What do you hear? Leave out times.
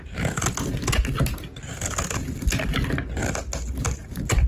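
A blade cutting through dry bar soap in long runs of crisp, scratchy crunching strokes, with brief pauses between runs.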